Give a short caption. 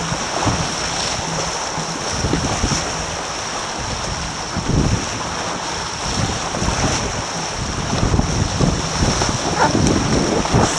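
Wind buffeting the microphone and water rushing past the hulls of a Taipan sport catamaran sailing fast through chop, with irregular thumps as the hulls hit the waves.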